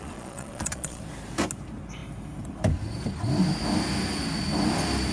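Ford Crown Victoria Police Interceptor's 4.6-litre V8 idling, then revved about two and a half seconds in, its pitch rising and held near 3,000 rpm, heard from inside the cabin. A few clicks and a sharp knock come just before the rev.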